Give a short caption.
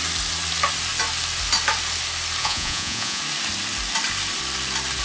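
Chicken pieces frying in oil in a stainless steel sauté pan, a loud, steady sizzle with sharp pops and clicks now and then, as a spatula stirs and turns the meat in the pan. The chicken is at the stage of cooking through after browning.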